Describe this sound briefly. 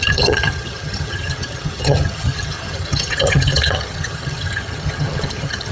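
Kitchen tap running steadily into a sink, with scattered knocks and clatters of things being handled.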